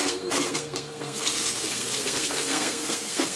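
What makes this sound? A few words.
vacuum cleaner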